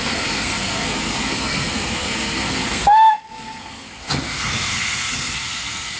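Steam hissing steadily from a BR Standard Class 9F steam locomotive, then one short, loud blast on its whistle about three seconds in. The hiss breaks off and comes back with a knock a second later.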